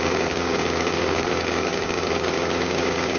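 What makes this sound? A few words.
helicopter engine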